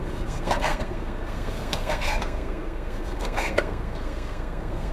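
A sharp kitchen knife slicing through raw pork on a cutting board: three soft drawn cutting strokes, roughly a second and a half apart.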